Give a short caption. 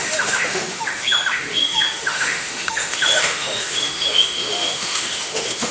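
Black-capped squirrel monkeys chirping and peeping: many short, high chirps and thin, briefly held peeps, overlapping one another throughout.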